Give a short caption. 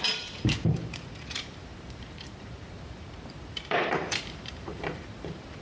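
Small metal parts and hand tools clinking and clattering against each other and the bench while a fuel cell fill plate and its fittings are handled, in scattered clusters of clinks with quieter gaps between.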